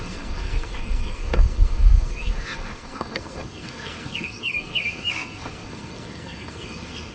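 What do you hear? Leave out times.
Small birds chirping in short runs of quick repeated notes, with a few faint knocks as a plastic tail light housing is shifted against the RV wall.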